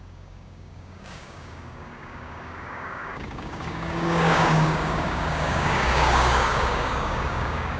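City bus drawing up, its engine getting louder as it nears, with a hiss of air brakes about four seconds in. It then pulls away, its engine loud and low about five and a half seconds in before fading near the end.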